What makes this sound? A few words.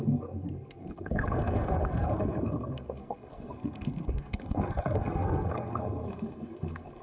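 scuba bubbles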